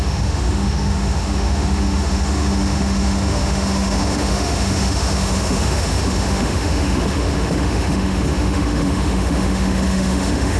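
GE ET44AC diesel-electric freight locomotives passing close by, their 12-cylinder GEVO engines running with a steady drone over the rumble of the train rolling on the rails.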